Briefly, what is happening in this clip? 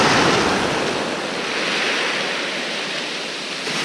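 Waves breaking repeatedly on a shingle beach in a rough sea, each one swelling up and washing back.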